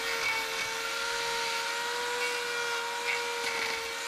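Electric grinder with a hoof-trimming disc running steadily with an even whine as it grinds down a cow's hoof.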